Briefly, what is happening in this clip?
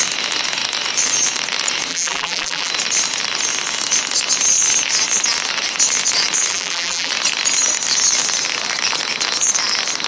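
Dense crackling static: constant hiss thick with rapid clicks and pops, the sound of a badly degraded soundtrack.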